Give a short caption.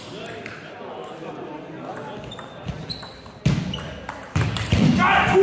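Table tennis balls bouncing, with many short sharp clicks on the table, bats and floor, among voices in the hall.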